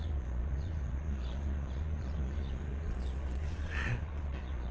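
Steady low outdoor background rumble, with one brief high-pitched squeak about four seconds in.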